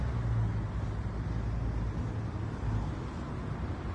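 Road traffic noise from a city street: a steady hiss of passing vehicles with a low engine rumble that eases off about halfway through.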